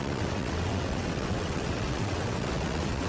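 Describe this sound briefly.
Muddy flash-flood torrent rushing past close by: a dense, steady, loud wash of water noise.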